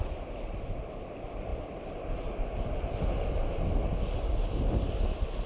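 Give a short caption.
Wind buffeting the microphone in gusts, over the steady wash of waves breaking and surging across shallow water.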